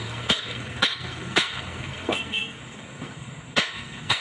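Heavy hammer blows on steel, driving the centre pin into a Mahindra 575 DI tractor's front axle. Four strikes come about half a second apart, then a pause, then two more near the end, each with a short metallic ring.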